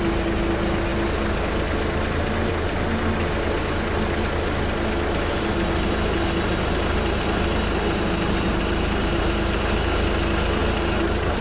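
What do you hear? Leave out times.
Mobile crane's diesel engine running steadily, heard close by, with a steady hum and a higher tone that fades in and out.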